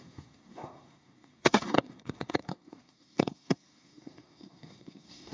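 A series of sharp knocks and clicks from hard objects: a quick cluster about one and a half seconds in, then a few scattered single knocks.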